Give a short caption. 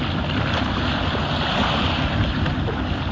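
Motorboat under way on choppy sea: steady rush and splash of water with engine rumble, and wind buffeting the microphone.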